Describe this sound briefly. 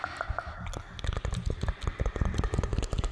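Close-miked ASMR trigger sounds.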